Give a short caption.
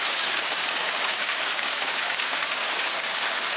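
Hail and heavy rain falling hard on the ground, a dense, steady hiss of countless small impacts with no let-up.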